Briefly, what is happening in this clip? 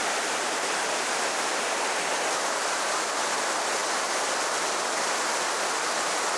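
Steady rush of a fast mountain river tumbling over boulders in whitewater rapids.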